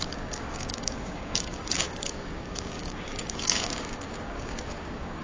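Foil trading-card pack wrapper being torn open and crinkled, in irregular sharp crackles: a few at the start, a pair about two seconds in, and a longer crinkle just before four seconds.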